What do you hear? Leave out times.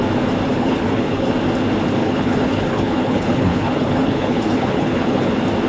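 Steady, unchanging mechanical hum with a rushing noise underneath, with a few faint ticks.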